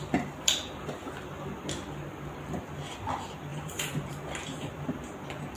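Eating sounds at close range: scattered soft clicks and smacks of chewing, with fingers working rice on steel plates. A low steady hum runs underneath.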